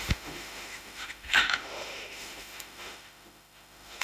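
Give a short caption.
Hard plastic scooter cooling shrouds being handled and fitted.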